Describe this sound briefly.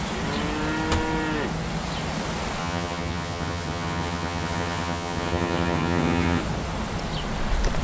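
Cattle mooing.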